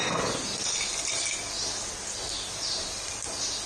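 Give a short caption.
A spoon knocking against a ceramic plate and a pot as fried cashews are scraped onto cooked rice.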